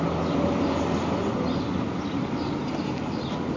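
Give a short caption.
Small birds chirping faintly and repeatedly over a steady low background hum.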